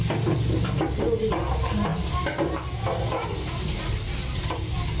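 Food sizzling in a frying pan on a gas stove while a utensil stirs it, with light clinks against the pan.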